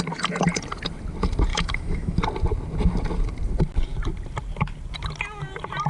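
Pool water sloshing and splashing against a camera held at the water's surface, with many short sharp splashes and drips over a low rumble.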